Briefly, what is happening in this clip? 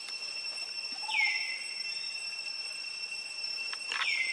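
Steady high-pitched drone of insects in the forest.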